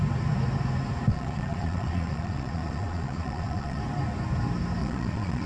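Steady low outdoor rumble with a faint steady high hiss, and a single sharp click about a second in.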